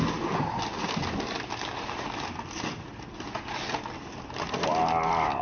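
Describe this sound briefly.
Crinkly packing paper rustling and crackling as an item wrapped in it is pulled out of a cardboard box and unwrapped, with cardboard scuffing against cardboard.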